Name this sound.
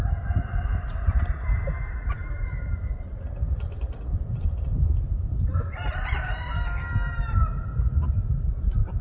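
rooster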